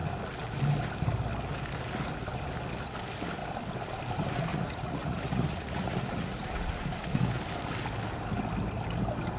Utena, Lithuania, work of fountain
Utenos rajonas, Utenos apskritis, Lietuva, 21 July, 18:35